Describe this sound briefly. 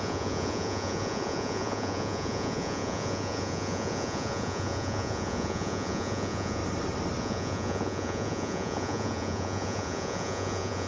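Helicopter in flight heard from inside the cabin: a steady, even rush of engine and rotor noise.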